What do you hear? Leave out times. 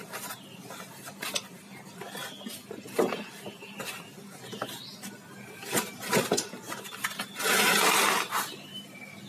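Irregular metallic clinks and knocks as a partly dismantled Vega ZR motorcycle engine case and its loose bolts are handled and shifted. Cardboard scrapes and rustles as a flattened box is laid under the engine to catch spilled oil.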